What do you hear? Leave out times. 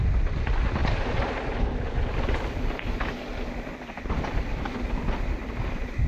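Wind buffeting the camera's microphone at downhill speed, mixed with the rumble of mountain-bike tyres rolling over hardpacked dirt.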